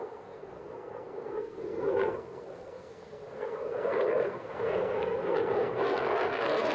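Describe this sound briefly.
RAF Eurofighter Typhoon jet with its twin EJ200 turbofans in afterburner.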